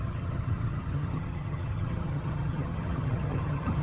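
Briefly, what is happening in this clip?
Heavy diesel truck engines running steadily.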